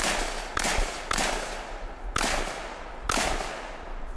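Five gunshots: three in quick succession about half a second apart, then two more about a second apart, each followed by a long fading echo.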